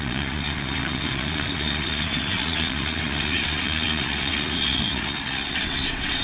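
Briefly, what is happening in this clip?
Steady rumble and rattle of a moving motor vehicle.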